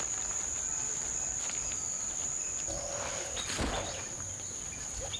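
Steady high-pitched shrilling of insects, with one loud thump about three and a half seconds in.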